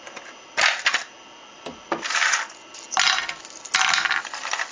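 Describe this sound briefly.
Pull-cord manual food chopper being worked on vegetables.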